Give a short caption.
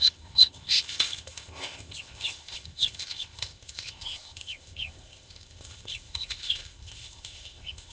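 Pekin ducklings peeping.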